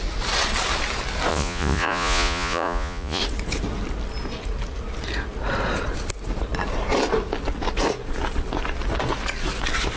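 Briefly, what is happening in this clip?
Close-up eating sounds: irregular bites and chewing of braised pork belly and rice, with utensils scraping and clinking against a bowl, over a low steady hum.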